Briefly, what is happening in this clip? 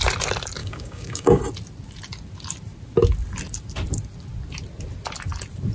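Silicone spatula scraping a creamy imitation crab and shrimp mixture out of a metal mixing bowl and spreading it over rice in a ceramic baking dish: soft wet squishing with a few sharp knocks of spatula against bowl or dish.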